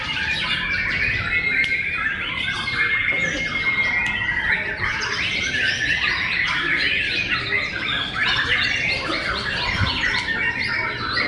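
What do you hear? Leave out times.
White-rumped shamas (murai batu) singing continuously in a dense chorus, many birds' rapid whistles and chattering phrases overlapping, as caged birds do at a songbird contest.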